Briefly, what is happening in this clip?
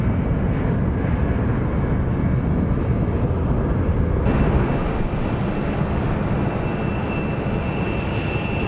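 Jet airliner's engines at takeoff thrust as it lifts off and climbs away: a continuous roar.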